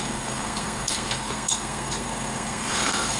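Two short, faint clicks about a second and a half and one and a half seconds in, with a few fainter ticks, over near-silent room tone: mouse clicks while operating CAD software.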